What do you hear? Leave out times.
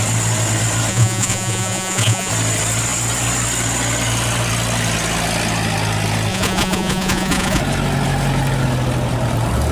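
A vehicle engine idling, a steady low hum that shifts in pitch a few times.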